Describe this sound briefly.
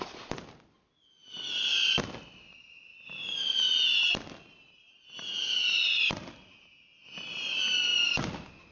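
Aerial fireworks display: a rapid string of bangs and crackles from bursting shells.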